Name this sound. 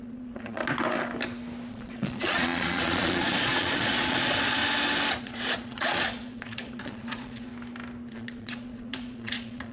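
cordless drill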